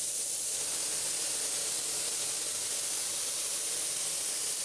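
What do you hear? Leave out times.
Steady air-handling noise with a low hum.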